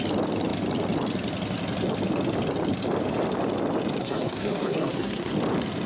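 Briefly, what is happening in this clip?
Steady wind and road noise from riding a bicycle.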